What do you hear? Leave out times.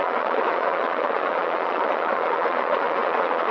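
Small rocky stream running over a low cascade into a pool: a steady, even splashing of water.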